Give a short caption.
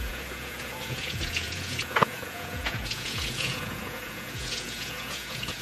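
Kitchen tap running into a stainless steel sink while dishes are scrubbed, with a few clinks.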